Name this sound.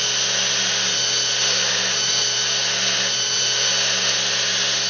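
grinder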